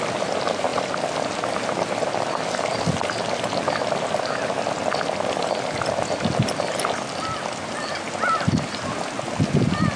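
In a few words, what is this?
birds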